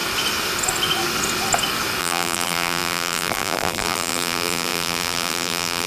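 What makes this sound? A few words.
camcorder handling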